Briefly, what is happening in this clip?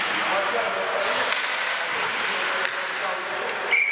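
Ice hockey game sounds: skates scraping the ice, sticks and puck knocking against each other and the boards, and indistinct shouts from players.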